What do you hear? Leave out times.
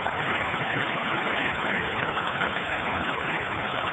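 Heavy rain falling, a steady hiss of a torrential downpour.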